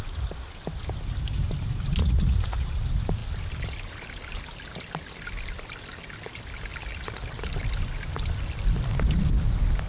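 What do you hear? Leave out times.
Rainwater dripping off a wet rock face.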